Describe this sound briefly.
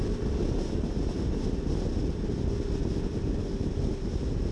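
Wind buffeting the microphone of a hood-mounted action camera on an Audi R8 at freeway speed, a steady rushing noise over the car's road and engine drone.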